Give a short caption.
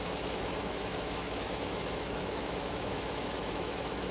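Inside a moving car on a rain-soaked highway: steady hiss of tyres on the wet road and rain on the car, over a low engine and road drone.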